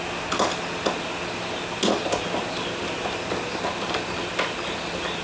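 Small precision screwdriver turning a screw into a metal airsoft gearbox shell: a few scattered light clicks and ticks, the sharpest a little over one and a half seconds in, over a faint steady hum.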